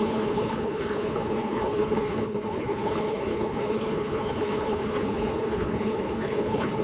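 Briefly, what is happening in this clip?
Empty iron-ore freight wagons rolling past at speed: a steady, loud noise of steel wheels on the rails with a steady ringing tone running through it.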